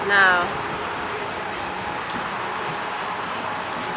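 Steady, even rushing noise of air over the onboard microphone of a Slingshot ride capsule as it swings and turns.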